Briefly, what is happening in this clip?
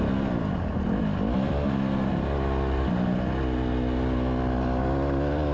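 Honda CRF150RB dirt bike's four-stroke single-cylinder engine being ridden hard.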